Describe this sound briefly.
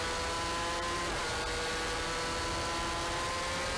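A 2002 Aprilia RS250's two-stroke V-twin engine accelerating hard out of a corner and up through the gears. Its pitch climbs steadily.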